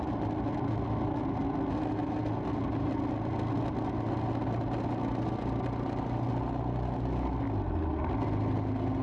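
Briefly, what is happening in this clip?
Royal Enfield Himalayan's single-cylinder engine running steadily while riding in traffic.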